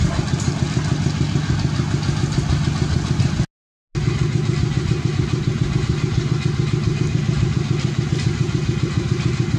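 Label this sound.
engine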